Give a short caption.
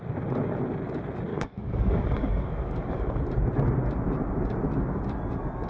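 Fireworks display: aerial shells bursting in a rapid series of sharp bangs and crackles over a dense low rumble.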